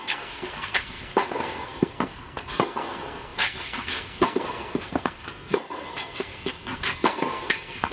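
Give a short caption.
Tennis rally in an indoor hall.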